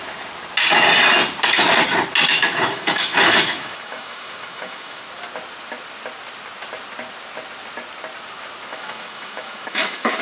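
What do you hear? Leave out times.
Metal clanking and scraping on a cast-iron wood-stove top as the stove's ring lids are worked with a metal hook, in a run of loud bursts.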